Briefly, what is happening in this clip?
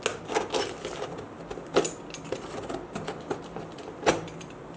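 A knife slitting the packing tape along the seam of a cardboard box.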